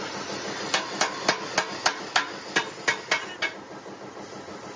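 A hammer striking steel plate about ten times, three to four ringing blows a second, then stopping; a gas cutting torch hisses steadily under and after the blows.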